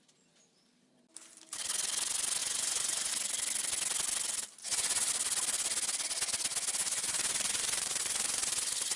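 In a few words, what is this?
hand sanding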